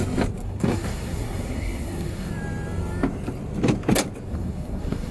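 A car's electric power window motor running for about two seconds with a whine that falls slightly in pitch, followed by a few short knocks, over the low steady hum of the idling car.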